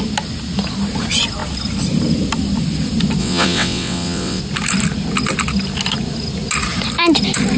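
Scattered light clicks and taps from a small plastic drone being handled, irregular and brief, over a low murmur of faint background voices.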